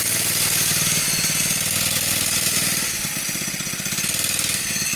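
Harbor Freight 79cc 2.5 hp single-cylinder engine on a homemade go-kart, governor removed, running under way with its pitch and loudness rising and falling as it is driven, dipping a little about two and a half seconds in.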